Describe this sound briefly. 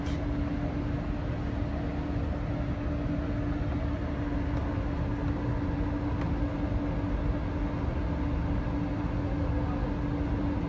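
A machine running steadily: a constant hum with one strong steady tone over an even rumble, unchanging throughout.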